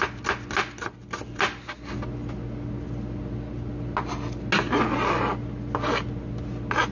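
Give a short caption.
Chef's knife slicing garlic cloves and shallots on a plastic cutting board: quick runs of sharp taps as the blade strikes the board, with short pauses between runs.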